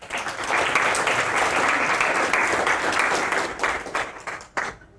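Audience applauding, a dense patter of many people clapping that swells up within the first second, holds steady, then dies away near the end.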